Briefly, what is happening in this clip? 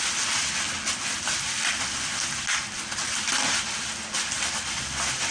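Rustling and crinkling of packaging being unwrapped from the resin lower legs of a ball-jointed doll, with several sharp crackles.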